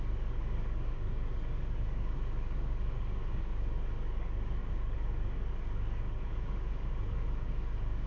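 A steady low mechanical hum and rumble, even throughout, with no distinct knocks or clicks.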